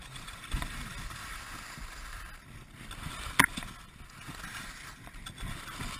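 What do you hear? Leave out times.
Skis scraping and chattering over rock-hard, frozen piste through a series of turns, the noise swelling with each turn. A few sharp knocks come as the skis hit frozen bumps and ridges.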